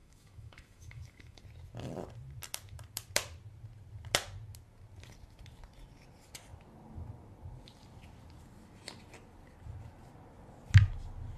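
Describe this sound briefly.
Close-up hand-handling sounds of slime making: scattered taps and clicks as crumbled blush and eyeshadow pieces are handled in a glass container.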